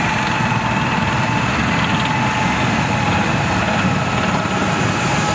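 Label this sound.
gunfire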